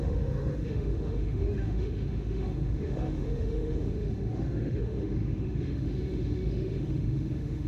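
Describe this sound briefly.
An emergency-vehicle siren on a fast yelp.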